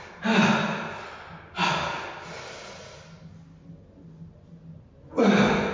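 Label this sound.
breathing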